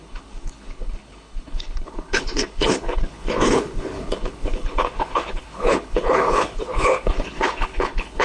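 Close-miked eating of spicy noodles: after about two seconds of near quiet with a few light clicks, a slurp of noodles, then rapid wet chewing full of small mouth clicks.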